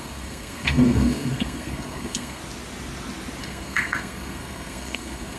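A dresser drawer being pulled open, with a low sliding rumble about a second in. A few light clicks follow, then a sharper double click later on.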